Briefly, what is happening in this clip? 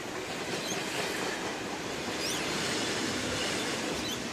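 Steam-hauled heritage passenger train passing close by, hauled by 59 class steam locomotive 5917: steel carriage wheels clatter steadily over the rail joints as the coaches roll past.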